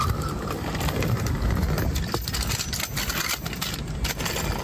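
Hand pressure roller being rolled back and forth over self-adhered roofing flashing, pressing the seam down, with scattered light clicks. A steady low rumble runs underneath.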